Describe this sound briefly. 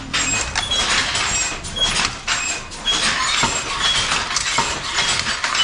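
Wooden handloom clicking and clattering as the weaver works the weft, a quick irregular run of small knocks that goes on without a break.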